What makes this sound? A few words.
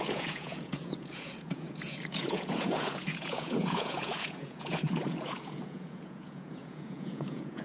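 fish splashing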